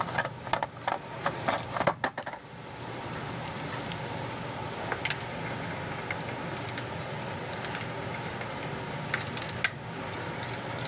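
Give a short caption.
Hand ratchet and socket on a bolt.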